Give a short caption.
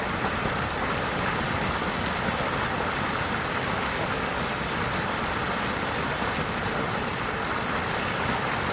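Small creek waterfall pouring into a pool: a steady rushing and splashing of falling water.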